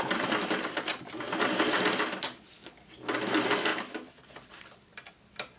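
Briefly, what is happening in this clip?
Singer 503A Rocketeer sewing machine top-stitching through fabric in two runs.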